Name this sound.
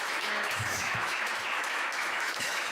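applause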